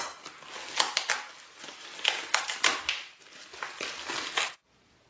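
Thin plastic packaging crinkling and crackling in irregular bursts as a whole raw chicken is worked out of its bag and tray by rubber-gloved hands. It cuts off suddenly about four and a half seconds in.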